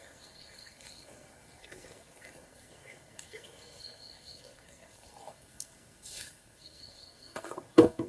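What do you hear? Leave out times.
Water trickling and dripping quietly as it is poured from a plastic jug.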